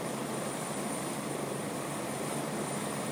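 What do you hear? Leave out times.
Medical helicopter running on the ground with its rotor turning, a loud steady noise with a thin high turbine whine above it.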